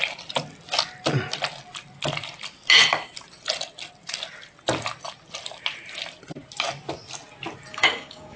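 A metal masher pressing chopped strawberries in a glass bowl: irregular soft squishes and light clinks of metal on glass, with one sharper clink about three seconds in.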